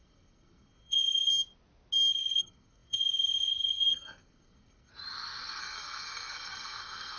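Micro Smokerlyzer carbon monoxide breath monitor giving two short beeps and then one long beep. This marks the end of the 15-second breath-hold countdown and the signal to breathe out. About a second after the long beep, a steady exhale into the monitor's mouthpiece tube begins and runs on.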